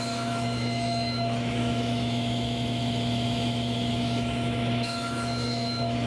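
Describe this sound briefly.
Table saw running.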